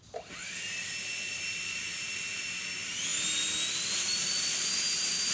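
Electric ducted fan of a model rocket spinning up. It starts with a click about half a second in, then a high whine holds steady and rises in pitch about halfway through, climbing on from there as the fan speeds up.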